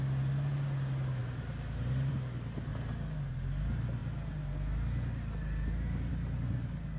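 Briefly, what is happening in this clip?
Jeep engine running off-road, its note rising and falling with the throttle, with a few sharp knocks.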